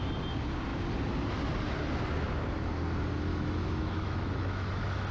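Steady engine drone and road noise of a moving vehicle, a continuous low hum under a rushing hiss.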